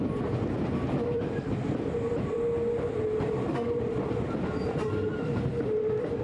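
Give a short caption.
Electric commuter train of the Tobu Tojo Line running past, wheels clattering over the rail joints with a few brief high squeals.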